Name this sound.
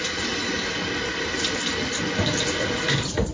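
water tap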